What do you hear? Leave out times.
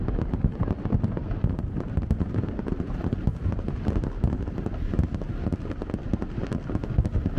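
Dense barrage of aerial fireworks: overlapping low booms from shells bursting, with a continuous scatter of crackles and pops, keeping on without a pause.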